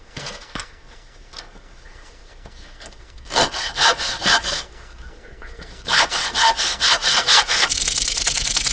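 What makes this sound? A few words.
circular saw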